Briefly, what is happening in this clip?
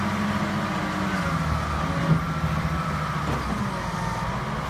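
Dresser 520B wheel loader's diesel engine running and revving up and down several times as the boom and bucket are worked.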